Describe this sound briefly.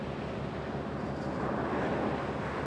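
Ford Fiesta R2 rally cars driving on a loose dirt and gravel course: engines running under a steady rush of tyre noise.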